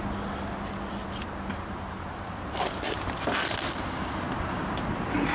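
Handling noise from hands working a cable and the carpet in a car trunk: soft rustling and scraping, with two brief louder rustles about two and a half and three and a half seconds in.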